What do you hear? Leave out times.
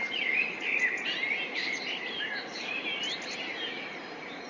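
Many small birds chirping and singing together.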